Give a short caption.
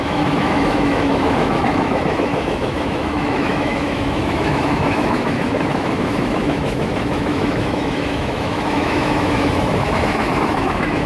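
Freight train of loaded flatcars passing close by: steel wheels rolling on the rails with a steady rumble.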